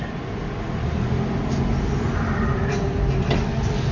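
Steady engine and road rumble of a car driving slowly, heard from inside the cabin. A few sharp knocks and rattles come as the car jars over bumps.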